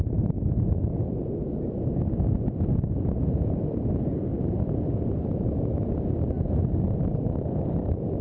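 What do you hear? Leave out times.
Wind rushing over a camera microphone in paraglider flight: a loud, steady, low rumbling that swells and eases slightly.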